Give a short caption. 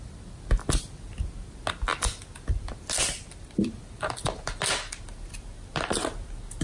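Soft modelling clay being pressed, pried and peeled out of a plastic palette tray and onto slime, giving an irregular string of small sticky clicks and pops.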